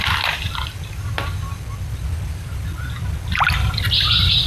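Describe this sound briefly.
A hand sloshing and dabbling in shallow swamp water in a muddy hole, with drips and a few small sharp clicks.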